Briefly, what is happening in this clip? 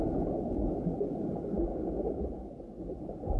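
Deep, muffled underwater-style rumbling ambience with no clear pitch and a few louder swells.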